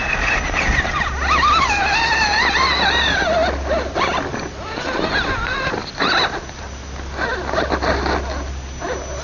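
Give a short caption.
Electric motor and gears of an Axial SCX10 1/10-scale RC rock crawler whining as it climbs, the pitch wavering up and down with throttle and load, over the rattle of its tyres on loose rock.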